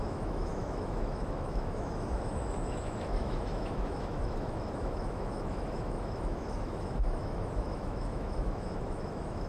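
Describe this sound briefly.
Crickets chirping in a steady, even pulse over a low hum of distant road traffic. Occasional sudden low thumps stand out as the loudest sounds.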